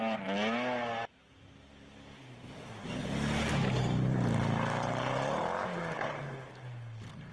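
Rally car engine revving hard and shifting up through the gears as it drives away, cut off abruptly about a second in. Then a Volvo saloon rally car approaches at full throttle, passes loudly with a hiss of tyres throwing snow, and fades away.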